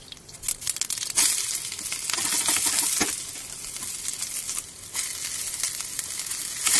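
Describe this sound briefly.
Chopped vegetables sizzling in a hot wok while being stirred with a wooden spatula.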